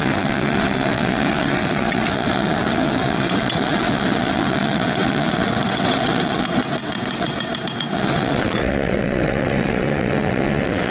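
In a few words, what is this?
workshop noise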